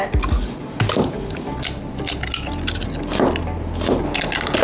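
Eggs being cracked one after another on the rim of a bowl: a string of sharp cracks and taps as the shells break and the eggs drop in.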